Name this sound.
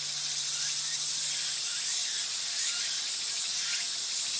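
insects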